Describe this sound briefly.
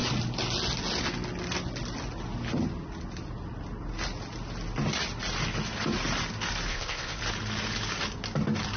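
Clear plastic bags crinkling and tearing as small parts are unwrapped by hand.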